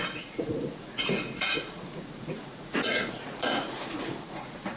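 Cutlery clinking against a dinner plate: about five sharp clinks spread over the few seconds, each ringing briefly.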